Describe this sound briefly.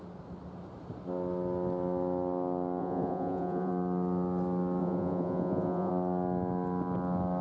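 Cruise ship's horn sounding three long, steady blasts.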